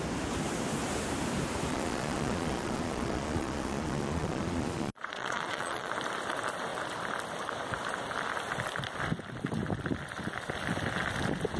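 Steady noise of storm wind and surf; about five seconds in it cuts abruptly to heavy rain, with many close drops pattering.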